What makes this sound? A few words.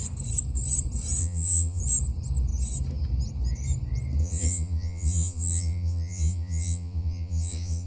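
baby bird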